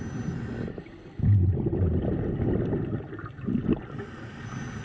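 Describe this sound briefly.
Scuba diver breathing through a regulator underwater: a short hiss on each inhale.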